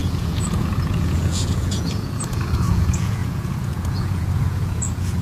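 A steady low rumble on a handheld microphone outdoors, with faint, short high-pitched chirps and clicks scattered through it.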